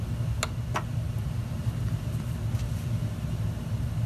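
Two sharp clicks about a third of a second apart, about half a second in: the trackpad button of a PowerBook 1400 being clicked to choose Shut Down. A steady low hum runs underneath.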